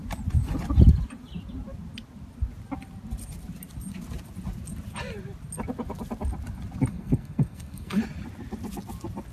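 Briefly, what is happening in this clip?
Chickens clucking.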